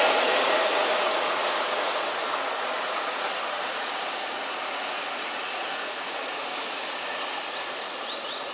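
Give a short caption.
An ÖBB Talent electric multiple unit running away from the listener.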